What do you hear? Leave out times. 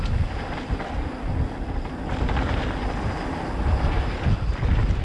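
Mountain bike riding a dirt trail: steady wind buffeting the microphone and tyre noise, with a few sharp knocks and rattles from the bike over bumps.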